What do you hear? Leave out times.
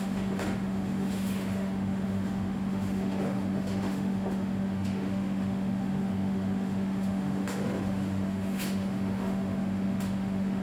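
A steady machine hum with a constant low tone that does not change. Short clicks and rustles come through it a few times.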